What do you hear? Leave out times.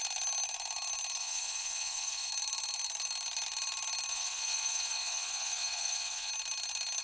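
Homemade electric bell buzzing steadily: a coil-on-bolt electromagnet pulls the iron-tipped lever, which breaks its own contact and springs back again and again, rattling against a metal bottle-cap gong. It starts a moment after being switched on and keeps going without a break.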